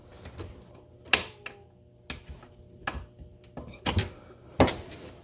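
Irregular sharp plastic clicks and knocks as a fog light wiring connector is worked and unclipped from its light behind a car's front bumper cover.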